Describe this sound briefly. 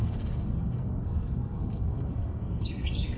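Songbirds singing.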